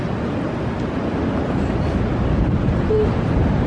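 Steady low wind noise buffeting a handheld camera's microphone over the background sound of city street traffic.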